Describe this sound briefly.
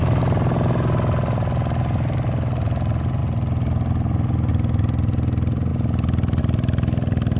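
Vikyno RV 125-2 two-wheel tractor's single-cylinder diesel engine running steadily as its cage wheels churn through a flooded paddy field.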